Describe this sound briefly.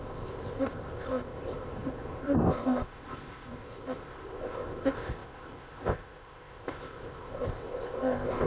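Honeybees buzzing steadily around an open hive, with a few sharp knocks as a heavy honey frame is worked loose.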